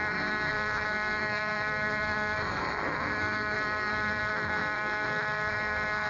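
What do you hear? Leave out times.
Bixler RC plane's electric pusher motor and propeller whining steadily at cruise, picked up by the onboard camera over rushing air.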